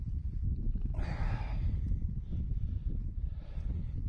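Wind rumbling on the microphone, and about a second in a short breathy sound from a ram as it presses and rubs its head against a wooden shepherd's crook.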